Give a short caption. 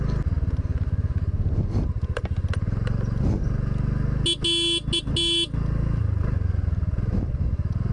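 Motorcycle engine running steadily on the road.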